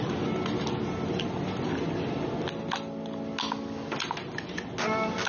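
Clear glue slime being pressed, folded and squeezed by hand, giving a series of sharp clicks and pops. They are most frequent from about two and a half seconds in.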